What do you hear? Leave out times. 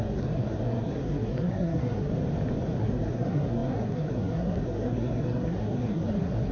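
Ducati 1199 Panigale's V-twin engine idling steadily, with no revs or changes in pitch.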